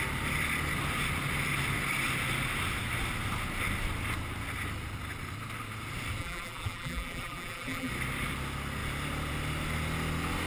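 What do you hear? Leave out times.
ATV engine running under way.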